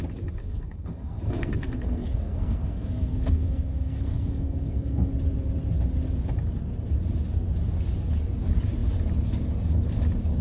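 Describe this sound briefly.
VW Transporter T6 van driving, heard from inside the cab: a steady low engine and road rumble with a held engine note.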